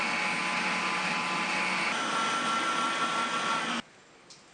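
Steady whirring of a small electric motor that cuts off abruptly about three and a half seconds in.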